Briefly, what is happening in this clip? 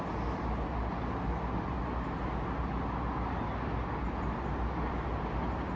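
Steady outdoor background rumble and hiss, like distant road traffic, with a strong low rumble throughout.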